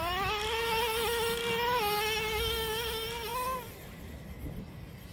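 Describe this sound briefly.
Traxxas Slayer's 3.3 two-stroke nitro engine accelerating hard.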